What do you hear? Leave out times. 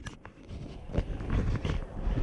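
Car cabin noise: a steady low rumble of the car in slow traffic.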